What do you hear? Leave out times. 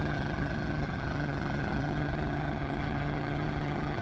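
Kawasaki Ninja 150 two-stroke single-cylinder motorcycle engine running steadily at cruising speed, heard from the rider's position, with wind noise on the microphone.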